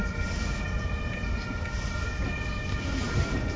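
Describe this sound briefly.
Frankfurt R-type low-floor tram running, heard from inside the car.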